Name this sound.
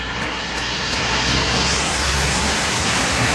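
rain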